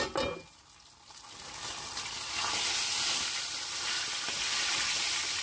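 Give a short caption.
A whole pompano frying in hot oil in a lidded skillet: a steady sizzle, broken by a few sharp metal clinks from the pan lid and tongs.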